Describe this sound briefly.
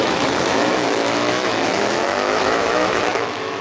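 A pair of twin-cylinder drag motorcycles launching and accelerating hard down the strip, the engine note climbing several times as they shift.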